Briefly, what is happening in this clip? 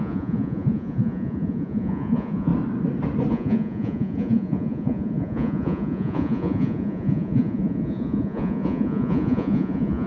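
SBB double-deck intercity coaches rolling past on the rails, a continuous rumble with repeated wheel clicks over rail joints.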